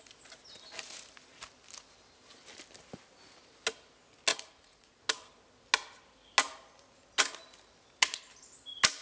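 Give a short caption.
Hatchet blows on a wooden pole.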